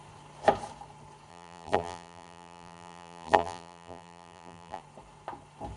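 Kitchen knife slicing an eggplant and knocking down onto a wooden cutting board: three loud separate knocks about a second and a half apart, then lighter, quicker taps in the second half.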